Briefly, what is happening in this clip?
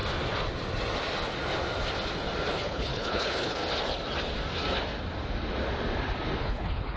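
Boeing 757 jet airliner on final approach.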